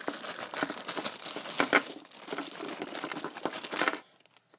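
Plastic bag crinkling and rustling as hands work it open, with sharp crackles, stopping abruptly about three and a half seconds in.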